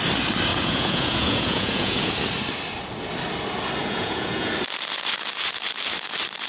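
Ground fountain firework spraying sparks with a steady rushing hiss. About four and a half seconds in, the hiss gives way to rapid dense crackling.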